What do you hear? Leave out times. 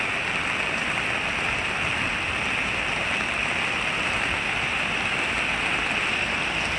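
Steady rain falling on wet pavement, a continuous hiss.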